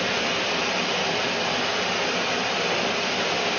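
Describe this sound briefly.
Henry cylinder vacuum cleaner running steadily, a constant motor-and-airflow noise.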